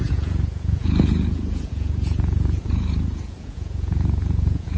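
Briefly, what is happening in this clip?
A cat purring softly while having its head scratched.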